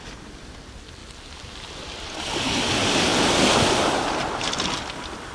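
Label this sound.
waves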